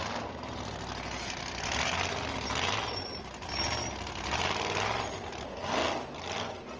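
Unlimited-class rock-racing car's engine, revving in repeated bursts every second or two over a steady low running note as it crawls over boulders.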